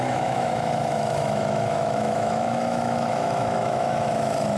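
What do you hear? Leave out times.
Lifted diesel mud truck's engine held at high revs as it churns through a water-filled mud pit, its pitch wavering up and down with the throttle.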